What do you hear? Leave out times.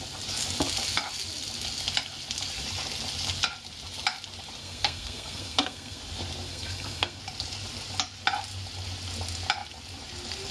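Chicken wings sizzling in a frying pan of butter and honey while a metal spoon stirs them, scraping and tapping against the pan. Irregular clicks over a steady sizzle.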